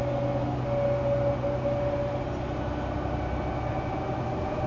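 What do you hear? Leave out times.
Solaris Urbino 12 III city bus's Euro 6 diesel running, a steady low hum with a whine that drifts slowly up and down in pitch.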